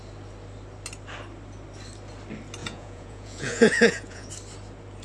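Light clicks of chopsticks handling food, scattered through and more frequent near the end. About three and a half seconds in, a short voiced 'mm-mm' of approval in two quick pulses is the loudest sound.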